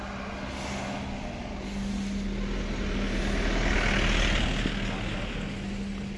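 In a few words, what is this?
car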